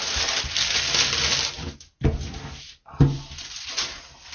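Hands rubbing and pressing the clear plastic protective film on a diamond painting canvas, a crackly crinkling and rustling as the canvas is flattened, with two short breaks near the middle.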